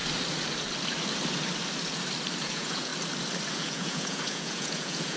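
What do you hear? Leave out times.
Small creek trickling steadily, faint.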